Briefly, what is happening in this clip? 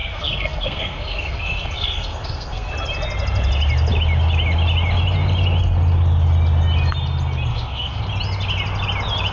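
Birds calling in repeated short phrases, group after group, over a strong uneven low rumble.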